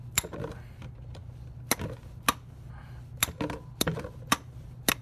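About seven sharp taps at uneven intervals on a cap-style oil filter wrench, knocking at a stuck, overtightened motorcycle oil filter to break it loose.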